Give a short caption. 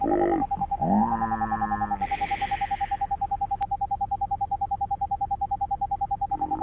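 Slowed-down cockpit audio: a steady, throbbing hum-like tone throughout, with drawn-out, pitch-shifted voice-like sounds coming and going over it.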